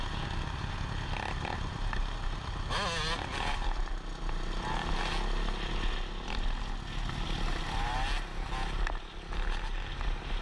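Several dirt bike engines running at road speed, with a heavy steady rumble of wind on the microphone; engine notes rise and fall a few times as riders rev.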